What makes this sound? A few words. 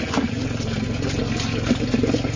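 cleaver chopping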